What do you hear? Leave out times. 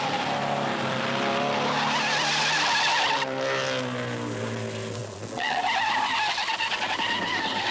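Rally cars driven hard through a tight test course, one after another: engines revving up and dropping back repeatedly, with tyres squealing through the corners.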